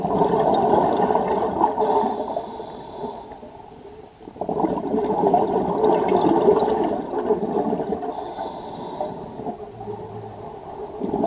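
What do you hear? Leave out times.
Scuba regulator exhaust.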